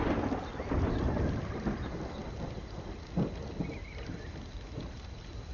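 Thunderclap breaking suddenly, with a second roll about a second later, then rumbling away over the next few seconds above steady rain. Two sharp cracks come near the middle.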